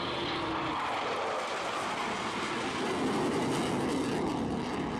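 RAF Typhoon FGR4's twin EJ200 turbofans in afterburner: a loud, steady jet roar that deepens and swells a little past halfway.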